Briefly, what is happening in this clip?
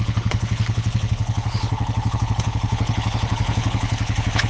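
ATV engine running steadily at an even pitch, with no revving.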